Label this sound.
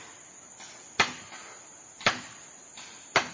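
tool strikes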